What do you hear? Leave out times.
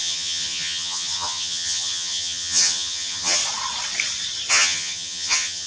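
Forest ambience: a steady high-pitched insect drone.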